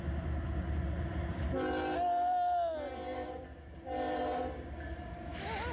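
CSX diesel locomotive at the head of an empty coal train sounding its multi-tone air horn in three blasts beginning about one and a half seconds in, the first the longest, over the low rumble of the locomotives' diesel engines.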